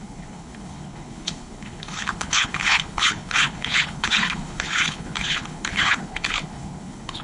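Fingers scratching and prying at the metal casing of a slim aluminium-tube portable battery charger: a faint run of irregular, scratchy clicks that starts about two seconds in and stops near the end.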